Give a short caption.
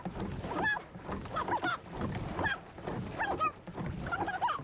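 Rowing boat under way at race pace.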